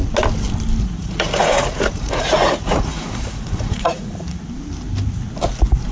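Kitchen knife slicing bell pepper on a wooden cutting board: a few sharp taps of the blade on the board, with a stretch of rustling and scraping in between.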